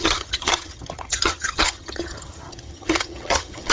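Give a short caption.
Close-miked crunching and chewing of frozen passion fruit pulp topped with black seeds and buckwheat: a dense, continuous run of crisp crackles and crunches.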